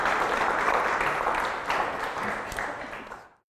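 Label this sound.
audience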